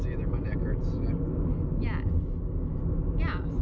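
Steady low rumble of road and tyre noise heard inside a moving car's cabin on a bumpy road, with short bits of voices over it.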